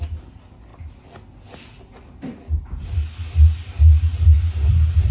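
Irregular low thumps played through the JBL PartyBox Encore speaker as the wireless microphone is handled over it, growing louder toward the end. A steady hiss comes in about two and a half seconds in as a knob on the speaker is worked.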